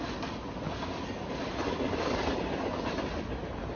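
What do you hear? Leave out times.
A freight train of covered hopper cars and tank cars rolling past, a steady rumble of cars and wheels with repeated clicks as the wheels cross rail joints.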